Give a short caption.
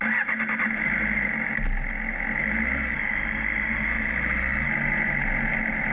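A few knocks and clicks of handling.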